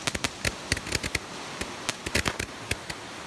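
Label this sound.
firework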